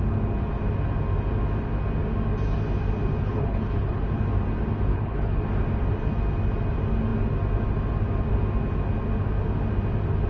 Stadt-Mitte, Düsseldorf, Deutschland - Düsseldorf, Schauspielhaus, big stage
On the big stage of the theatre.
The sound of the stage and light ventilation. Some small accents by background steps and doors from the sideways.
This recording is part of the intermedia sound art exhibition project - sonic states